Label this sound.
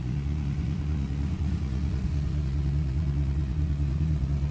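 motorcycle exhaust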